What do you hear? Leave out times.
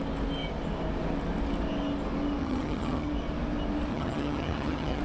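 A train running past, with a loud, steady rolling noise.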